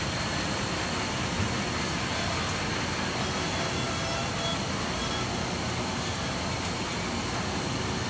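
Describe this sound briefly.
Bindery gathering machinery running, a steady mechanical clatter with a constant high whine and scattered light clicks.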